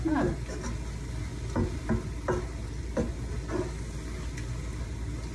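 Food sizzling steadily as it fries in a nonstick pan while a wooden spatula stirs it, with several sharp taps of the spatula against the pan about one and a half to three seconds in.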